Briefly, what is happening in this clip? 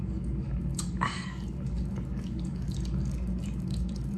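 Close-miked chewing and wet mouth sounds of someone eating spaghetti with meat sauce.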